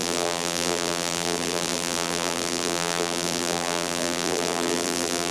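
Pressure washer spraying water: a loud, steady, unbroken hiss.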